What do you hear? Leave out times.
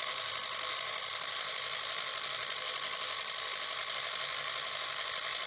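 Film projector running: a steady, rapid mechanical clatter from its film transport that does not change as the shots change.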